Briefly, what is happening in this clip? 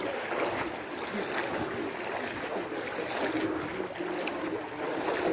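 Floodwater sloshing and splashing as people wade through it and push a bicycle along, with irregular small splashes.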